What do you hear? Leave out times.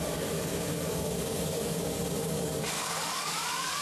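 Emco Maier Emco Turn 425 CNC turning center running its cycle: the spindle motors whine as they spin up, hold speed and slow down again, the pitch rising and falling.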